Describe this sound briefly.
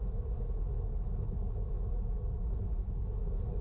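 Steady, loud wind rumble on a GoPro riding on a racing bicycle at speed.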